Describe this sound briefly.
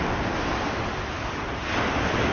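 Stormy sea waves breaking and washing ashore in repeated swells, with wind buffeting the microphone as a steady low rumble underneath.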